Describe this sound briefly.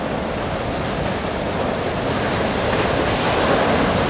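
Ocean surf with wind on the microphone.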